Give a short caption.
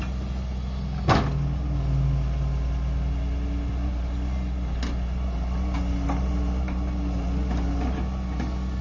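Doosan wheeled excavator's diesel engine running steadily under hydraulic load as the bucket digs and lifts soil. Several sharp knocks from the bucket and linkage break through.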